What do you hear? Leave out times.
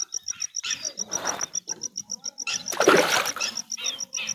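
A high, rapidly pulsing chirp repeats evenly at one pitch over faint outdoor background noise. Two louder bursts of noise.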